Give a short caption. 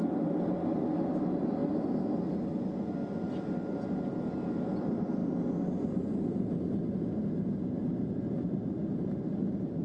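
Boeing 737-800 cabin during taxi: a steady, even rumble from the CFM56-7B turbofan engines at low taxi thrust, mixed with airflow and cabin noise.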